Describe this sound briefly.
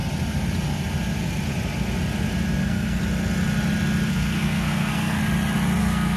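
Engines of commercial stand-on zero-turn lawn mowers running steadily at working speed, a constant low drone that swells slightly now and then as the machines move around.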